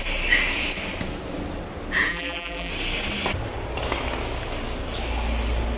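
Pet otters giving a run of short, high-pitched squeaky chirps, each dropping slightly in pitch, roughly one a second.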